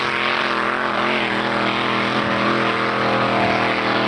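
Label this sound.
tractor engine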